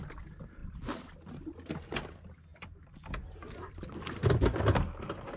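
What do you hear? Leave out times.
Irregular knocks and scuffs as a freshly caught false albacore is handled on a boat's deck.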